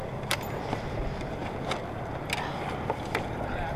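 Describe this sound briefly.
Indistinct talking over a steady low rumble of motorcycle engines and wind, with scattered clicks.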